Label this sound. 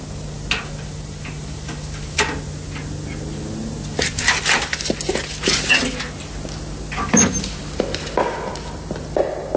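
handling noise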